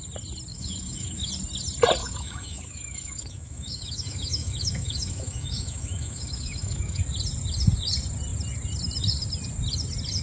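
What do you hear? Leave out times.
Outdoor ambience of birds chirping in repeated quick trills over a steady high-pitched insect drone, with a low rumble of wind.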